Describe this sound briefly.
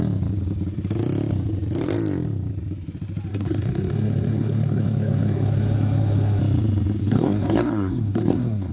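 Custom-built Honda XR200 air-cooled four-stroke single-cylinder engine running and being revved. It holds a steady pitch for stretches.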